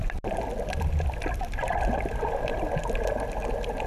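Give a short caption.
Underwater water noise picked up by a submerged camera: a steady muffled sloshing and gurgling with many small crackles and clicks scattered through it, and a few sharper knocks.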